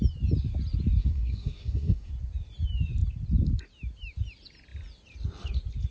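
Birds chirping, many short downward-sliding notes repeated, over a louder low uneven rumbling that fades away for about a second a little past the middle. A single sharp click comes shortly before the rumble fades.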